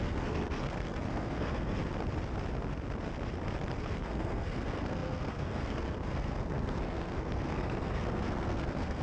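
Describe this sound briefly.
Steady wind rush buffeting the microphone of a camera on a motorcycle cruising at motorway speed, mixed with the bike's engine and road noise.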